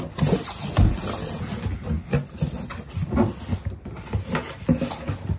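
Large cardboard box being handled and its flaps opened: scraping, rustling and knocks, with a loud thump about half a second in.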